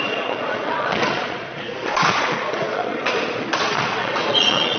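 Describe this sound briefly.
Badminton rackets cracking against a shuttlecock through a rally, a handful of sharp strokes standing out above the rest, with brief high squeaks of shoes on the court floor. A murmur of indistinct voices echoes through the hall.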